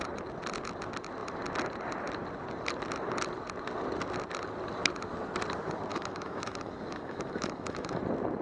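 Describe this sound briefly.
A bicycle rolling on city pavement, recorded from a camera mounted on the bike: steady tyre and wind rumble with frequent sharp clicks and rattles as it rides over bumps.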